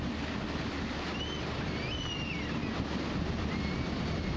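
Ocean surf washing and breaking in the shallows around the wader's legs, with wind buffeting the microphone as a steady low rumble.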